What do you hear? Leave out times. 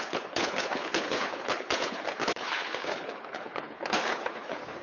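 Fireworks going off in a dense barrage: a continuous crackle of many sharp bangs and pops from aerial shells and firecrackers.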